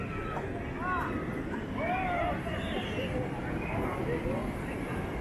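Steady rush of wind and breaking surf, with people's voices talking and calling nearby over it.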